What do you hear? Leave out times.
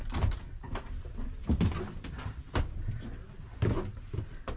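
Irregular knocks, bumps and footsteps of people climbing down the companionway and moving through a sailboat's wooden cabin.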